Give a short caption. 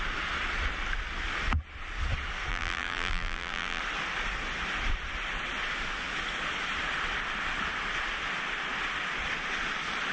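Rushing whitewater of a river weir's wave, heard close from a kayak surfing in it, steady throughout with a low rumble underneath.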